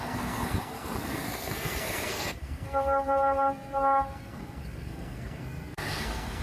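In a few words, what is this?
truck horn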